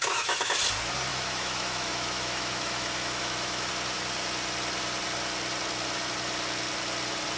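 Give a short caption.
A few light plastic knocks and clicks.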